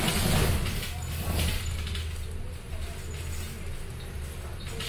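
City bus driving, heard from inside the cabin: a steady low engine drone with tyre and road noise from the wet road, and a louder rush of noise right at the start.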